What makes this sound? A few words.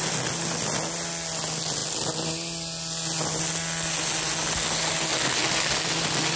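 string trimmer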